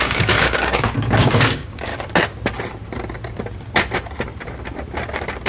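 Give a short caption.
Paper rustling and sliding as a paper-covered envelope is handled and flipped over, with a few sharp taps.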